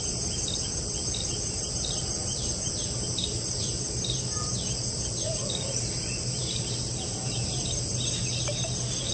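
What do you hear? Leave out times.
Outdoor ambience: a steady high-pitched insect drone, with many short bird chirps scattered through it and a steady low hum underneath.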